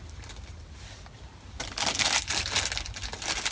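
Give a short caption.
Plastic food packaging crinkling and tearing as it is handled and opened by hand, in two stretches of irregular rustling.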